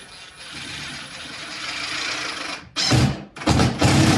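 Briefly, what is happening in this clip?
Ridgid cordless impact driver driving a wood screw.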